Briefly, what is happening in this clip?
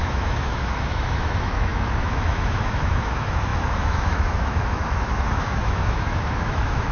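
Steady outdoor background noise with a low rumble and an even hiss, with no distinct events.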